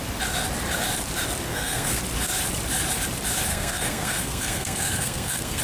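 A green scrub pad rubbing the edge of a freshly unmolded, unfired slip-cast clay figure in quick repeated scratchy strokes, about three a second: the raw greenware being smoothed and cleaned up.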